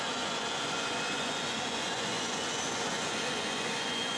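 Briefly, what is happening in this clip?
Cabin noise of a McDonnell Douglas MD-80 taxiing, heard over the wing: a steady rumble and hum from its rear-mounted Pratt & Whitney JT8D turbofans.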